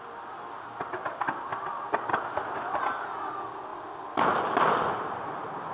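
Distant fireworks: a scatter of small crackling pops, then two loud bangs about half a second apart a little past the middle, each trailing off in an echo.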